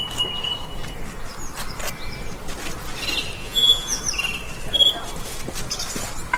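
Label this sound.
birds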